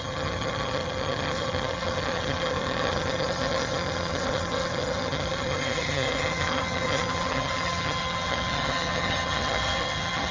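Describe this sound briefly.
Radio-controlled scale model Sikorsky S-76 helicopter running, with a steady whine of several fixed tones over the rush of its spinning rotors, as it lifts off from the grass and hovers low.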